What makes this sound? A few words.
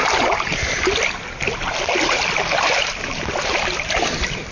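wading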